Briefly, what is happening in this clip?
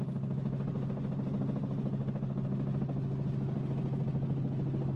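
Helicopter heard from inside the cabin during an approach: the steady drone of the rotor and engine, a strong low hum with higher tones above it, holding even throughout.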